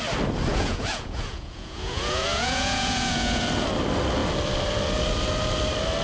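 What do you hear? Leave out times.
Brushless motors of a 5-inch FPV quadcopter (Lumenier RX2206 2350Kv with tri-blade props) whining, their pitch rising and falling with the throttle, heard from the onboard GoPro with wind noise.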